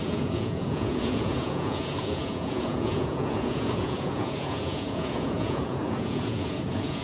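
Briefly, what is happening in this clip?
Train running past close by over the level crossing: a loud, steady rolling rumble with a hiss above it.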